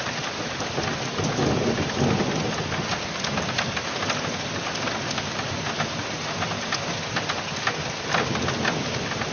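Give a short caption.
Thunderstorm: rain falling steadily with close drops ticking.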